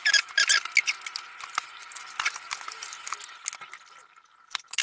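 Wet squishing and patting of hands rubbing salt and calamansi over a large raw fish in a glass baking dish, in many short irregular sounds, with a sharper knock near the end.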